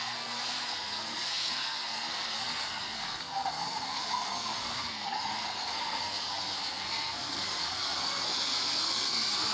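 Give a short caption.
BMW E36 saloon drifting on wet asphalt: its engine revs up and down again and again, over a steady hiss of tyres sliding on the wet surface.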